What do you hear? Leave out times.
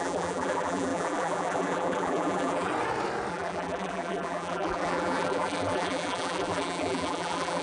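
Oxy-fuel torch flame burning with a steady hiss, rising and falling slightly in level, as it heats a forged iron leaf stem to bend it into shape.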